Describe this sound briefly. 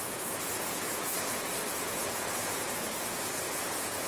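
Flat of a carbon-steel Sabatier chef's knife blade rubbed back and forth on a wet whetstone, a steady gritty scraping as the surface rust is worked off.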